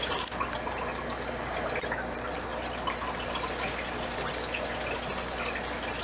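Aquarium water trickling and dripping steadily, with small ticks throughout. One sharp click about one and a half seconds in.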